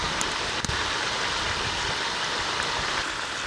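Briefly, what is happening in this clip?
Beef ribs sizzling in hot fat in a pot, in spells of hissing.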